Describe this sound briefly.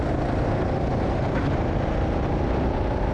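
Go-kart engine running hard under the driver.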